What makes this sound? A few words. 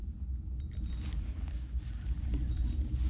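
fishing reel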